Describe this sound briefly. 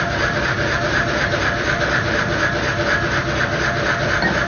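A small machine running with a steady, rapid mechanical rattle.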